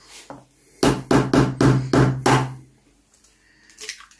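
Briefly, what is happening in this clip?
Eggs being cracked into a Thermomix's stainless-steel mixing bowl: several groups of quick sharp knocks and cracks as shells are tapped and broken, with short pauses between eggs.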